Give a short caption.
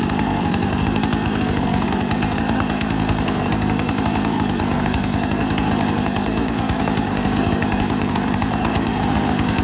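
Husqvarna 455 Rancher two-stroke chainsaw running at a steady, even speed.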